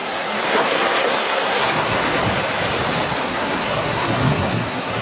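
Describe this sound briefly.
Steady rushing wash of sea waves and breeze, an even hiss with no distinct engine or horn tone.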